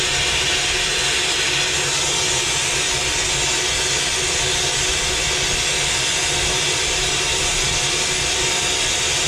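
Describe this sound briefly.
Glassworking bench torch burning steadily, a continuous even hiss, while a glass piece is worked in the flame.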